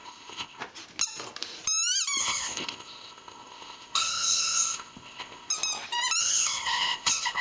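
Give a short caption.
Rubber squeaky ball squeezed in a puppy's jaws as she chews it.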